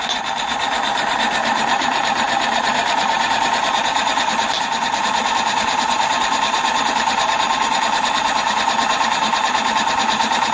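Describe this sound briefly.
Accucraft Ruby live-steam locomotive running on steam with its wheels spinning freely off the track.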